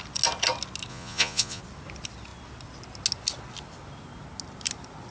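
A handful of sharp, scattered clicks and taps from a small plastic fuel pump and its steel mounting bracket being handled and fitted together, with a small 1/4-inch-drive ratchet and socket worked on the bracket bolt. The loudest clicks come about half a second in and again just before the middle, with a lone click near the end.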